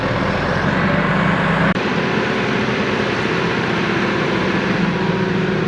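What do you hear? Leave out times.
Caterpillar backhoe loader's diesel engine running steadily as the machine drives and works its boom and bucket.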